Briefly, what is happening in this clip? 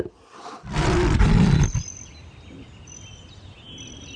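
Big cats snarling: a short snarl.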